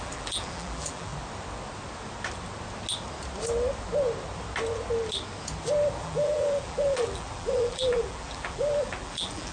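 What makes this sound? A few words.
bird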